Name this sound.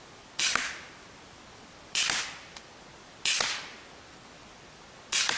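airsoft pistol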